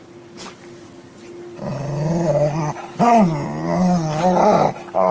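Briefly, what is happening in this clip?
Dogs play-growling while they wrestle.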